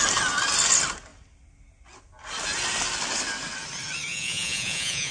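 MN99 Defender 1/12 scale RC crawler's electric motor and gearbox whining and rattling as it crawls over rough ground, the whine rising and falling with the throttle. The sound drops away for about a second near the middle, then resumes.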